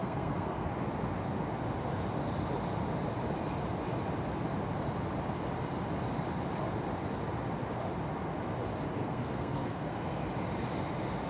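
Taiwan High Speed Rail 700T train running at speed: a steady rumbling rush of running noise with no breaks, heard through the car.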